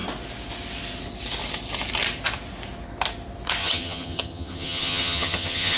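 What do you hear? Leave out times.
A silicone spatula stirring and scraping soft cream cheese and butter in a bowl, with a few sharp clicks and knocks against the bowl.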